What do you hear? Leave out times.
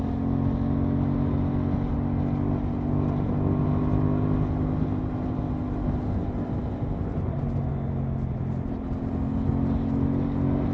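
Aprilia Tuono 660's parallel-twin engine running at road speed, heard from the rider's seat.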